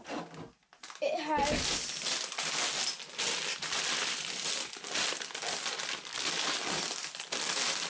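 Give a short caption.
Sealed plastic bags of Lego pieces crinkling and rustling as they are pulled from the box and handled.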